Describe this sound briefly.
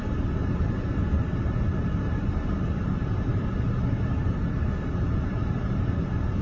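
Heavy diesel truck engine idling: a steady low rumble with no change in pace.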